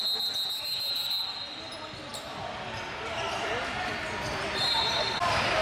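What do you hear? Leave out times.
A basketball dribbled on a hardwood court, with many voices of players and spectators echoing in a large gym.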